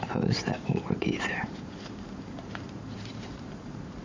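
A person's voice for about the first second and a half, words not made out, then faint clicks and rustling as latex-gloved hands turn the blocks of a wooden snake cube puzzle.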